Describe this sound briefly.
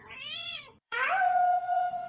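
Domestic cats meowing: a run of short meows that rise and fall in pitch.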